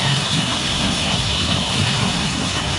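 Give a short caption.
HO-scale model steam locomotive and its train running on the layout's track: a steady low rumble with a higher hiss.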